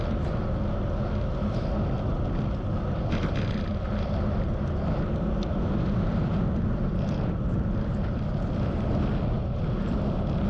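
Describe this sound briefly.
Steady low rumble of wind and road noise on a camera riding along on a moving bicycle, with scattered faint ticks from bumps and rattles.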